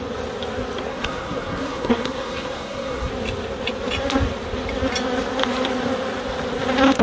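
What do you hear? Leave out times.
Honeybees buzzing steadily in a swarm around an opened hive.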